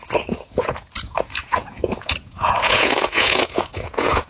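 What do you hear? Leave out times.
A person biting into and chewing crispy fried chicken, the crisp coating crackling in dense crunches.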